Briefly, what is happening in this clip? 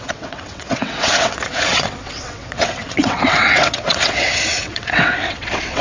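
A wooden skewer being forced through a raw, spice-rubbed pig head: wet squelching and scraping of meat against wood, with small clicks, coming in irregular bursts.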